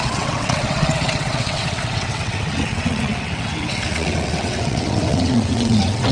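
Steady low rumble, with a sharp click about a third of half a second in and a fainter tap near the end.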